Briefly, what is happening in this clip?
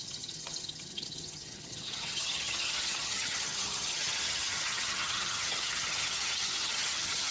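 Pork chops sizzling in butter in a pan over high heat.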